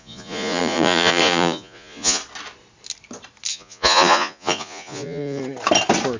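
Cardboard parts boxes shoved and rustling at first, then small metal gears and parts clinking together as they are handled, with several sharp clinks.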